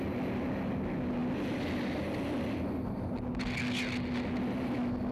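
Cockpit noise of a Canadair CT-114 Tutor jet in flight: the single turbojet's steady drone with a low hum, mixed with the rush of airflow. A brief higher, wavering sound is heard about four seconds in.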